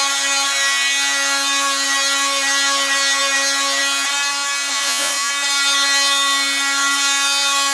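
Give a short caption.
Drill-driven sander running at a steady high speed with a continuous whine while scuffing the skeg of an outboard motor's lower unit.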